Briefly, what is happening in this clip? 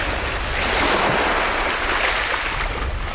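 Baltic Sea surf washing onto the beach in a steady rush, with wind rumbling on the microphone.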